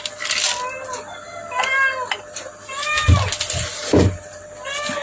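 A cat meowing several times in short, rising-and-falling calls. Two sharp knocks, the second the louder, come about three and four seconds in as the loudspeaker is handled on the workbench.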